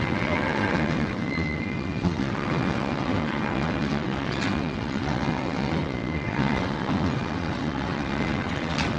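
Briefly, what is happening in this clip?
Narrow-gauge freight train's phosphate hopper wagons rolling steadily past, wheels clattering over the rail with sharp clicks now and then and a few brief high wheel squeals.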